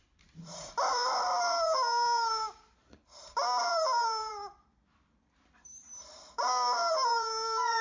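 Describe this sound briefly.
A rubber chicken toy squeezed into long rasping squawks, four bouts, with a Siberian Husky howling and yowling along in pitches that bend up and down, most clearly in the last, longest bout.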